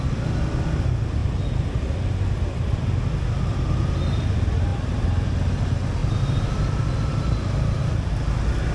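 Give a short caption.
Riding a motorbike through city traffic: a steady low rumble of wind buffeting the microphone and engine noise, with traffic sounds around.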